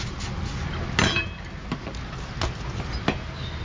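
A knife knocking on a cutting board as a whole salmon is cut up, with about half a dozen sharp knocks, the loudest about a second in.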